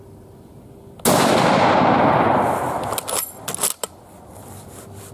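One shot from a German Kar98k bolt-action rifle in 8mm Mauser, about half a second in, its report echoing away for over a second. Then a quick run of metallic clacks as the bolt is worked to eject the spent case and chamber the next round.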